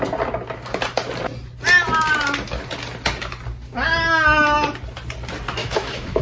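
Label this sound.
cat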